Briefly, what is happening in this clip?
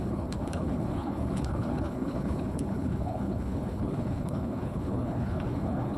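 Steady low outdoor background rumble, with a few faint, sharp clicks scattered through.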